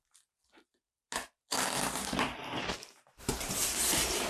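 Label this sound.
rustling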